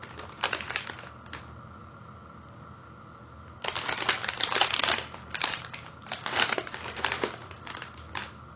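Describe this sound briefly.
Plastic wrapper of a family-size Oreo Thins cookie package crinkling in irregular bursts as it is handled and its reclosable flap is pressed shut.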